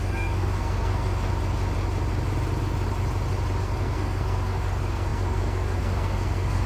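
Alsthom diesel-electric locomotives idling at a standstill, a steady low engine drone with no change in speed.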